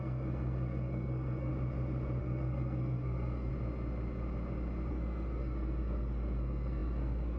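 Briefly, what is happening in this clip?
Zlín Z-37A Čmelák's nine-cylinder Walter radial engine and propeller running at steady power in flight, heard from inside the open-windowed cockpit.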